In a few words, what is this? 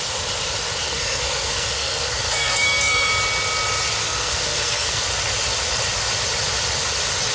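frying pan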